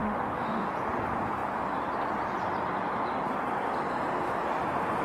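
Steady outdoor traffic noise, an even rushing hum that does not change, with a few faint bird chirps above it.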